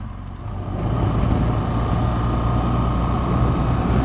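2014 BMW R1200GS boxer-twin engine running under way, with road and wind noise. The sound builds up about a second in as the bike picks up speed, then holds steady.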